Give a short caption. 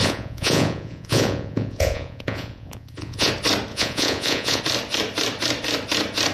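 Cordless impact driver on a light setting driving a bolt into a door operator's arm: a few short trigger bursts.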